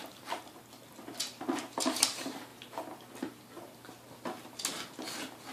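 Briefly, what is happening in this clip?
A dog eating wet food from a plastic Aikiou slow-feeder bowl: irregular licking and chewing mixed with sharp clicks and knocks of the plastic.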